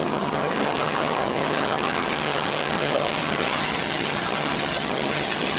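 Aerobath (air-bubble massage bathtub) in operation: its electric pump unit blows air into the bottom of the tub, and the water bubbles and churns with a steady, loud noise.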